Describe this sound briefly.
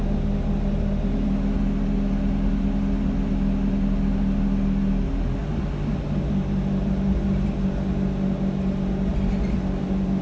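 Alexander Dennis Enviro200 bus engine and cooling fan heard from inside the rear saloon, running with a steady drone of several low tones.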